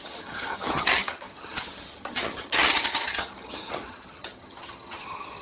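Hand scraper rasping and tearing old wallpaper off a wall in a few short, scratchy strokes, the loudest about three seconds in.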